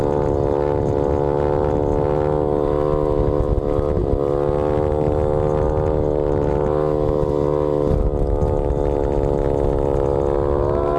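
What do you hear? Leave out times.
Big-bore-kitted Honda Z50R pit bike's single-cylinder four-stroke engine running at steady cruising revs under way, with a couple of brief small dips in pitch. Wind rushes over the handlebar-mounted microphone.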